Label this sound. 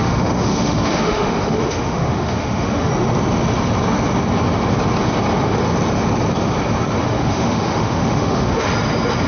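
factory machinery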